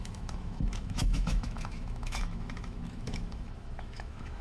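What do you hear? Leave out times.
Plastic clicks, knocks and light rattles from a rear-view-mirror phone holder being handled as a smartphone is pressed into its spring-loaded clamp.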